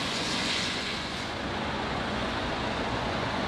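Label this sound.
traffic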